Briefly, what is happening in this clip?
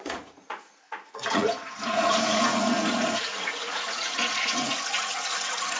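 American Standard toilet flushing: a few clicks.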